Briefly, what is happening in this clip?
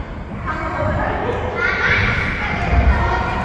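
Echoing thuds of a football being kicked and bouncing on a wooden gym floor during a children's game, with children's shouts and calls in bursts in a large hall.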